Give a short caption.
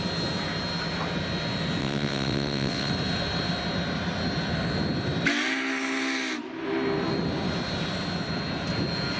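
Union Pacific 844's steam-hauled passenger train rolling slowly past: a steady rumble and hiss.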